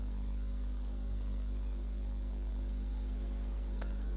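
Steady electrical mains hum: a low drone with a stack of even overtones over faint hiss, with a faint tick near the end.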